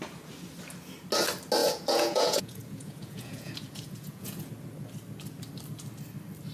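A brief cluster of loud knocks or clatters about one and a half seconds in, then faint, soft, irregular ticking and patting as fingers spread chili seasoning paste onto salted perilla leaves in a stainless steel bowl, over a low steady hum.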